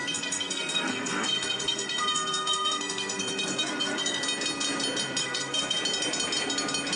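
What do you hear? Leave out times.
Griswold mechanical railroad-crossing bells ringing rapidly and steadily while the crossing is activated.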